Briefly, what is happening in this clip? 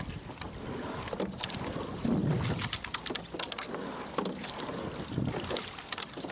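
Single scull being rowed: water rushing along the hull and splashing at the oar blades, with many short clicks and knocks from the rowing gear. Some wind noise on the microphone.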